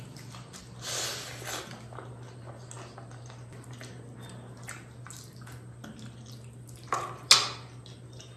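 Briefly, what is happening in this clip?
Close-miked chewing and wet mouth sounds from eating kachori with spicy chole, with scattered sharp clicks over a steady low hum.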